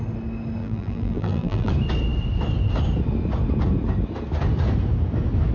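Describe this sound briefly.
New York City subway train running through the station, a steady low motor hum giving way to louder running.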